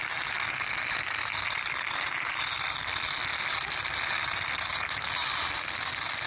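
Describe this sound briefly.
Plastic toy car pushed by hand along rough stone, its wheels and running gear giving a steady, fast clicking rattle.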